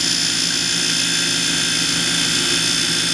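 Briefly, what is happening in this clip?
Table saw running at full speed with a wooden board pressed and dragged against the side of the spinning blade, heating it by friction. A steady whine of several held tones.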